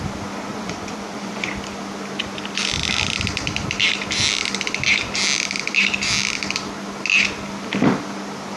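Hot glue gun worked against quilled paper coils: rapid crackly clicking in several bursts for about four seconds, then a light knock near the end.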